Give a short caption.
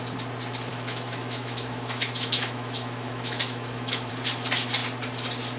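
Light, irregular crinkling and rustling of trading-card booster packs being handled and picked through, over a steady low electrical hum.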